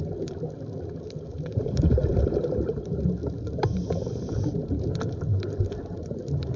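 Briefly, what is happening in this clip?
A scuba diver's breathing heard underwater through a regulator.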